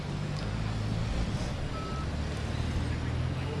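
A car's engine running close by in street traffic, a steady low hum that swells slightly about a second in. A short high beep sounds about halfway through.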